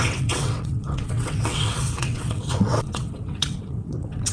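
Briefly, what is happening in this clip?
Close-miked eating sounds: chewing and biting of mutton curry eaten by hand, irregular wet smacking and crunching.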